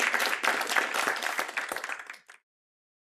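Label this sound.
applause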